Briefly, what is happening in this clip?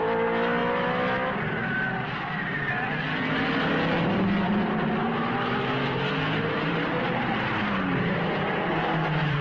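1950s Grand Prix race car engines accelerating out of a tight hairpin, several cars one after another, each engine's pitch rising as it pulls away.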